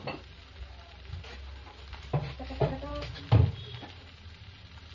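Arbi (colocasia) frying over a high flame in an iron kadhai: a steady sizzle, broken by a few clinks and knocks of metal against the pan. The loudest knock comes about three and a half seconds in.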